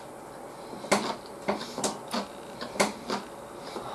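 Close-up eating sounds: chewing gyudon (beef on rice), with chopsticks clicking against the takeout bowl, heard as about ten irregular short clicks and smacks.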